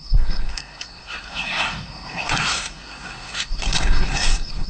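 Rustling and bumping handling noise from a hand-held phone, in two loud bursts with a few sharp clicks, over a steady high chirring of crickets.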